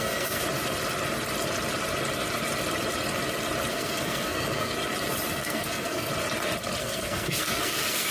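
Tomato sauce simmering in oil in a stainless steel pot, a steady bubbling and sizzling. About seven and a half seconds in it grows louder as the sauce is stirred.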